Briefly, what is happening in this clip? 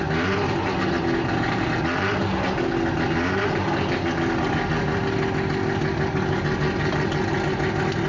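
Audi TT's engine idling steadily, heard from inside its cabin.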